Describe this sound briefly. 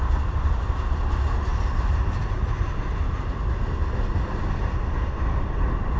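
Freight cars of a long mixed train, covered hoppers and tank cars, rolling past close by: a steady rumble of steel wheels on the rails.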